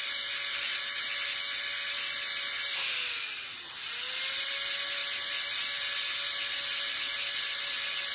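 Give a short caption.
A high-speed dental handpiece whines steadily as its fissure bur cuts and smooths the walls of a class I cavity in a plastic typodont molar.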